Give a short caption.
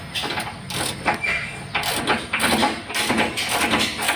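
Ratchet wrench clicking in long runs of quick strokes while a bolt on the engine mount is turned.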